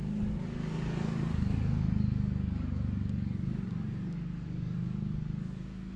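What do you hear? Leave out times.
An orange-and-white cat purring close to the microphone.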